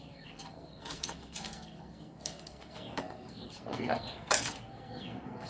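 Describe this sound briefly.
Scattered small metal clicks and clinks of bolts, washers and a side-mirror stem being fitted to a motorcycle handlebar cross bracket, with birds chirping in the background.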